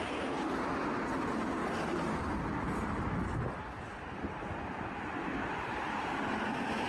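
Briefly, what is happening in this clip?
City road traffic: a steady wash of car and bus noise, swelling as vehicles pass and easing off again.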